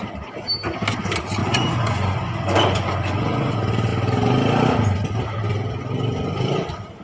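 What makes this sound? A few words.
motorcycle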